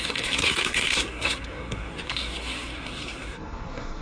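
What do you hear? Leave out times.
A lined page being torn out of a spiral-bound notebook along its wire binding.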